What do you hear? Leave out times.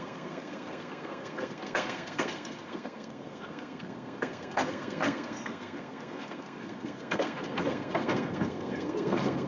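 Open-air electric trolley car running along the track, its wheels clacking at irregular intervals over rail joints and switches under a steady rumble.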